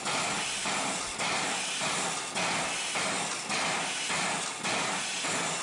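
Steam locomotive's steam-driven air compressor (air pump) working, building air for the train brakes. Its strokes give a loud steam hiss that surges about once a second, with a light knock at each stroke.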